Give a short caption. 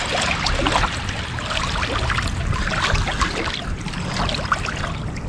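Lake water splashing and lapping as a swimmer pushes off and swims away from the camera.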